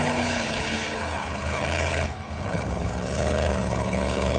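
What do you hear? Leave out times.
Engines of lifted mud trucks running and revving as they drive the muddy track; the pitch rises and falls repeatedly over a steady low rumble.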